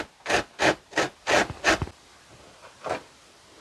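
Lemon being zested on a metal box grater: about six quick grating strokes of the peel across the blades in the first two seconds, then one more near the end.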